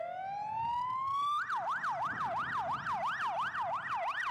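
Ambulance siren: a slow rising wail that switches, about one and a half seconds in, to a fast yelp sweeping up and down about three times a second, then drops back to a slow wail near the end.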